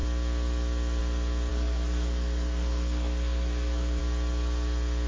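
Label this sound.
mains hum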